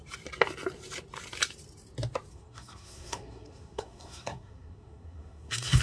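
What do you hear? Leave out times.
Hands handling knife packaging.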